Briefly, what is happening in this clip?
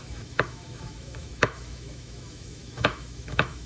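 Chef's knife chopping garlic cloves on a cutting board: sharp knocks of the blade against the board in quick runs of several strokes, with short pauses between runs.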